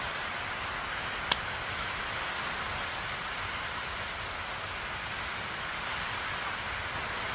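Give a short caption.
Small waves breaking and washing up a sandy shore, a steady hiss of surf, with a low fluttering rumble of wind on the phone's microphone.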